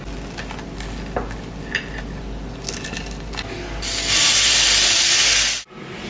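Batter sizzling as it is poured onto a hot stovetop waffle iron: a loud hiss that starts about three and a half seconds in and cuts off suddenly about two seconds later. Before it, only a low background with a few light clicks.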